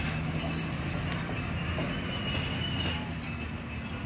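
Gas locomotive of a narrow gauge train idling at a standstill: a steady low engine hum, with a few light clicks.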